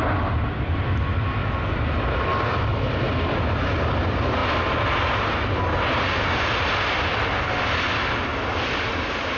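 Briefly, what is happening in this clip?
Boeing 737 MAX 8's CFM LEAP-1B jet engines on landing.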